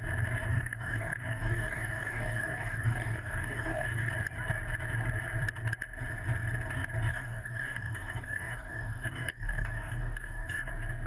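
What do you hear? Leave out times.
Off-road buggy's engine running steadily while the buggy drives across a dirt flat, heard close up from beside the engine.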